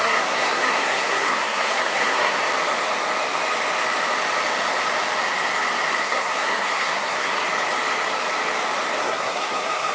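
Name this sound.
hair dryer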